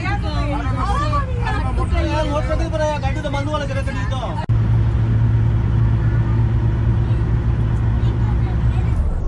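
Passengers' voices inside a moving minibus over the steady low rumble of its engine and road noise. About halfway the voices stop abruptly, leaving only the bus's steady rumble.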